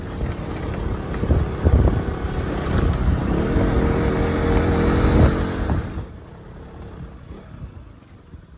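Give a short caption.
Motorcycle engine running on the move, with wind buffeting the microphone.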